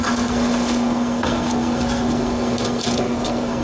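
A few faint, sharp clicks and taps of metal stovepipe parts being handled and fitted overhead, over a steady low hum.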